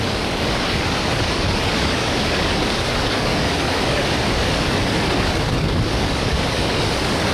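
Loud, steady rush of a waterfall at close range: one dense, even noise that never lets up.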